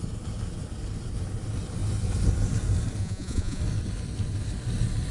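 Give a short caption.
Match heads flaring one after another in a chain reaction through a sculpture of about 2,500 matchsticks, heard as a continuous hiss and sizzle. It grows louder as the fire spreads and is loudest late on, when the whole piece is burning.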